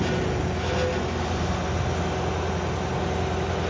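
Pump rig truck's engine running steadily, powering the hoist as drop pipe is lowered into a well.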